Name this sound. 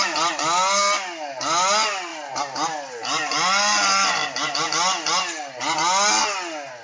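chainsaw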